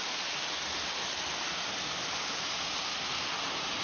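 Heavy rain mixed with hail pouring down in a steady, dense hiss of countless impacts.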